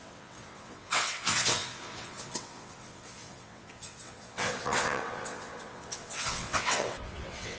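Stunt scooter wheels rolling on a concrete floor, broken by sharp clacks and knocks of the scooter's deck and bars hitting the ground, about four sets in all.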